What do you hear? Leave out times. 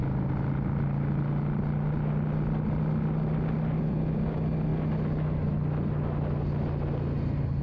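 Yamaha V Star 650 Custom's 649 cc V-twin engine running at a steady cruise.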